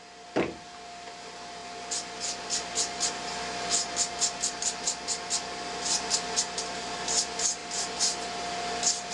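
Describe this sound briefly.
Hand hammer striking a hot steel bar on an anvil in runs of blows, each blow ringing.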